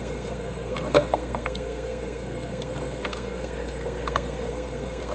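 A few faint, scattered clicks and light taps from hands handling cardstock, a paper mask and a stamping platform, over a low steady hum.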